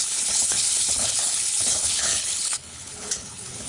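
Chopped onions sizzling as they fry in oil in an aluminium kadhai, stirred and scraped with a spatula. The sizzle drops suddenly about three seconds in.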